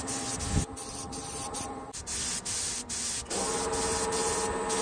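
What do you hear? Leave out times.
Compressed-air gravity-feed paint spray gun hissing as it sprays paint. The hiss stops and starts again several times as the trigger is released and pulled.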